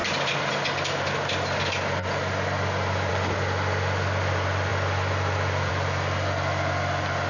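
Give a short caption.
Ferrari F12berlinetta's V12 engine idling steadily.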